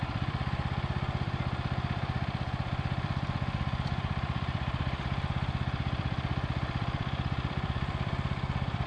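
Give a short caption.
Walk-behind tractor engine running steadily at an even speed under load while it pulls rotary weeding hoes through potato inter-rows.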